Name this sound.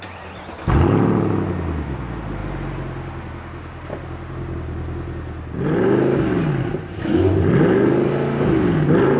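car engine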